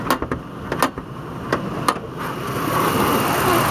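Sharp clicks and knocks of an SUV's hood latch and safety catch being released and the hood lifted, about six in the first two seconds. A steady noise then builds toward the end.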